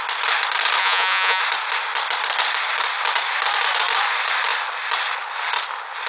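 Fireworks crackling: a dense run of sharp cracks and pops in rapid succession that thins to a few scattered cracks over the last couple of seconds.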